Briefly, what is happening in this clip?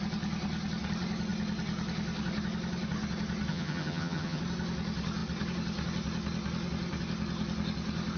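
1977 Honda Gold Wing GL1000's flat-four engine idling steadily through a homemade exhaust.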